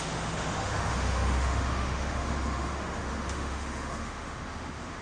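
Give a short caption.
A Renault Mégane car driving slowly past at close range.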